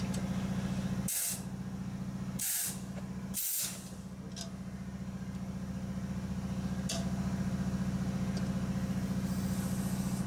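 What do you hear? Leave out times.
Compressed air hissing from an air chuck into a motorcycle inner tube: three short bursts in quick succession.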